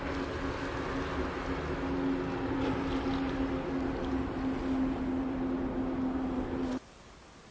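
A motor running steadily with a constant hum over a noisy rush; it stops abruptly about six and a half seconds in.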